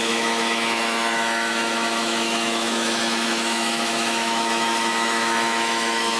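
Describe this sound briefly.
Williams & Hussey molder running at a steady, unchanging pitch, its cutterhead shaping curved wood stock fed through on curved guides.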